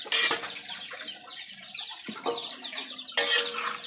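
Domestic chickens clucking and peeping, with short, high, falling calls repeating throughout and two louder calls, one near the start and one near the end.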